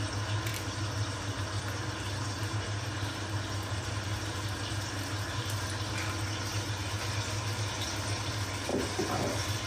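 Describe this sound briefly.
Chicken pieces cooking in a stainless-steel kadai over a gas flame: a steady sizzling and bubbling.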